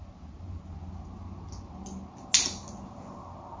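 Scissors cutting through a leather tassel strap, with one sharp snip about two and a half seconds in and fainter clicks of the blades before it, over low handling noise.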